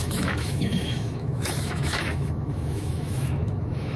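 Hymnal pages being turned and handled: a handful of short papery rustles in the first half, over a steady low hum.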